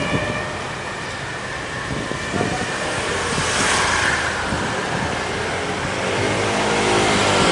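Busy street traffic: motorbike and scooter engines passing by, swelling and fading as each goes past.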